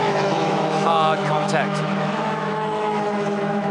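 Toyota 86 race cars' flat-four engines running at a steady, held pitch.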